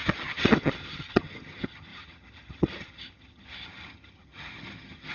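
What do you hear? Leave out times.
German shepherd panting right at an action camera strapped to her.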